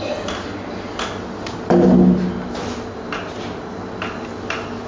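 Light rustling and small taps as a baby macaque handles a cloth and a person's feet on a tiled floor, with one sudden loud knock that rings briefly about two seconds in.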